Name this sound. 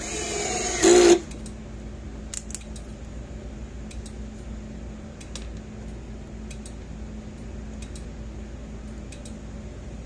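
power screwdriver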